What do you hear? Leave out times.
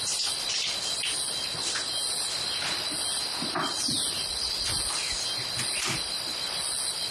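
Crickets chirping at night: a steady high trill with a softer pulsing chirp that repeats all through. A few light clicks and knocks sound over it.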